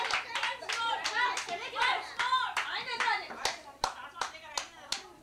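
Hands clapping in a steady rhythm, about three to four claps a second, with several voices over the first half. The clapping stops shortly before the end.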